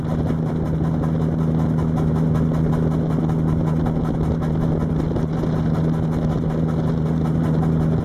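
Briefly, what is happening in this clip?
Race car's engine running steadily at low, even revs, heard from inside the caged cabin.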